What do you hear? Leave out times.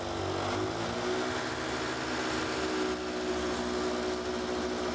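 Pocket bike's small engine revved hard and held at high revs during a burnout, its rear wheel spinning in dirt.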